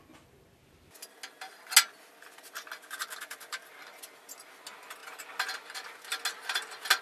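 Scattered light clicks and knocks of metal parts being handled on a Lumberjack BS254 bandsaw while the table is being fitted, with a sharp click about one and a half seconds in and another near the end.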